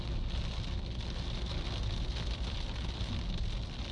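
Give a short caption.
Steady rumble of a moving vehicle heard from inside the cabin, with the hiss of heavy rain on the windows and body.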